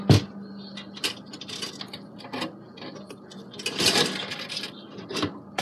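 Scattered light clicks and clatter, with a busier rustling stretch about four seconds in and another near the end, over a faint steady hum.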